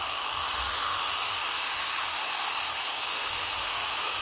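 Steady hiss like static, with a low rumble underneath that weakens about a second in.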